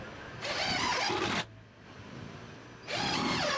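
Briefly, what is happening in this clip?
Hand-held power drill drilling into a plywood board in repeated short bursts.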